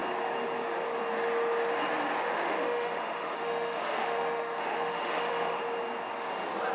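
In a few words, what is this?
room noise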